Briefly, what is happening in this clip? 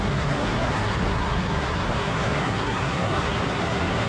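Whitewater rapid rushing.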